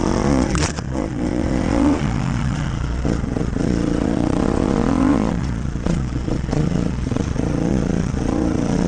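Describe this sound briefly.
Husqvarna FE350 four-stroke single-cylinder enduro motorcycle engine running under load, its pitch rising and falling with the throttle on a slow, stony trail.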